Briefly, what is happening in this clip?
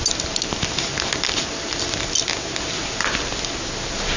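Leather chest bag being strapped on: small sharp clicks and ticks of its metal buckle and strap, with soft rustles of leather and clothing as the hands move.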